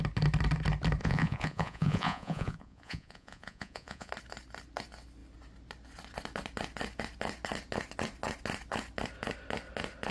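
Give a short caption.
Fingertips and nails tapping and scratching rapidly on the wooden back of a bamboo paddle hairbrush.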